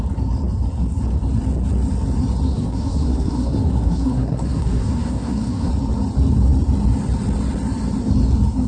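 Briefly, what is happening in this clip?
Car interior while driving on a wet road: steady engine and tyre rumble with road hiss.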